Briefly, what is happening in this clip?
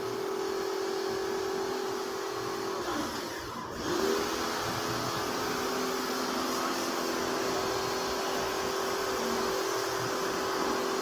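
Pressure washer pump running with a steady whine while its spray hisses against an air-conditioner outdoor unit's condenser coil, washing the fins.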